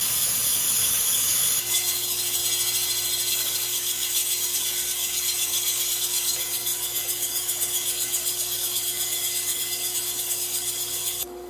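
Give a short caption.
Cordless drill and table saw running together as a square wooden stick is spun through a dowel-making jig and shaved round by the blade, heard in several cut-together passes with a steady machine tone.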